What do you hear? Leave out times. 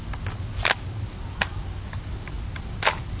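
KSC MP9 gas-blowback airsoft submachine gun firing: single sharp shots with the bolt cycling, spaced irregularly and coming faster as it goes on.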